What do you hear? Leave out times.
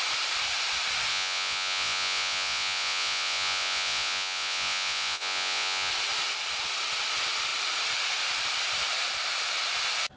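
A router running steadily at high speed, spinning an engraving bit that grinds graduation lines.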